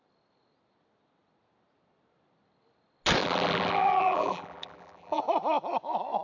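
About three seconds of near silence, then a single shot from a 4 bore falling-block rifle firing its 1-inch, 2,150-grain bullet, with a long decay. A man shouts "oh" and carries on making voice sounds after the shot.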